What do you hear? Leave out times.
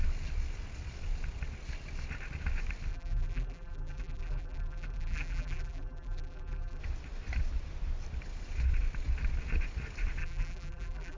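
Mountain bike riding down a rough, rocky trail, heard from a helmet camera. Wind rumbles on the microphone under a running clatter of clicks and rattles from the bike over the ground.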